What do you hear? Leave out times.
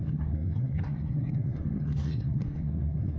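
A person chewing a mouthful of seasoned fried potato wedges, with small scattered mouth clicks over a steady low hum.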